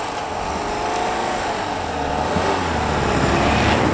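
Volkswagen Tiguan's engine revving as it ploughs through deep snow, with tyres churning the snow. It grows louder as the car nears and passes close by, loudest about three and a half seconds in.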